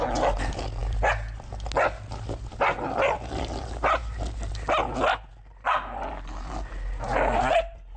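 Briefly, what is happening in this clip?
Belgian Malinois growling and barking in play, in quick short bursts, as it lunges and snaps at a furry toy on a stick.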